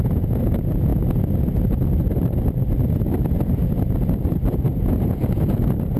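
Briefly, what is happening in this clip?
Heavy wind rushing over the microphone, mixed with an Indian motorcycle's V-twin engine running steadily at highway cruising speed.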